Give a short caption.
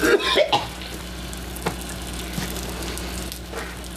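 Food sizzling on a hot space heater, a steady hiss.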